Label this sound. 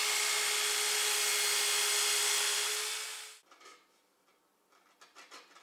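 saw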